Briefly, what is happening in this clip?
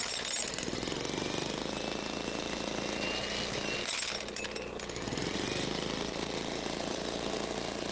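Jackhammer hammering its bit down into the ground in a steady, rapid pounding, with several brief louder bursts along the way.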